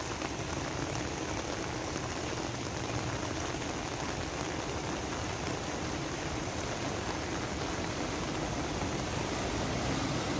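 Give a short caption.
Heavy rain pouring down onto a flooded street with floodwater running across it: a steady, dense hiss.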